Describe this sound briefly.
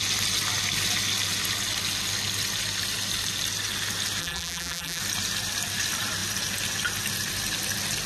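Masala-coated fish steaks and a whole fish shallow-frying in oil on a tawa, sizzling steadily, with a steady low hum underneath.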